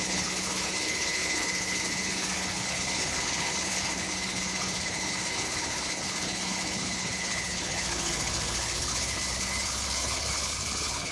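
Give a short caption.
Trailer-mounted generator set's engine running steadily with a high whine over its low drone.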